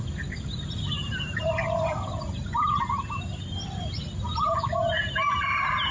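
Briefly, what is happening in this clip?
A chorus of birds calling.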